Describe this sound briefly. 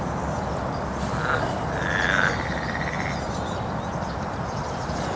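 Steady outdoor background noise with a few short animal calls.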